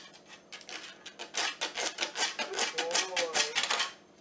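A dog's front claws scratching fast at the abrasive surface of a Digger Dog nail file board, filing its nails down. It is a rapid run of raspy scratches, light at first, loud from about one and a half seconds in, and stopping suddenly about four seconds in.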